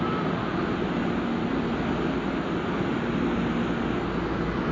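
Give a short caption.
MRT-3 light-rail train standing at the platform with its doors closed, its on-board equipment giving a steady hum over an even rushing noise.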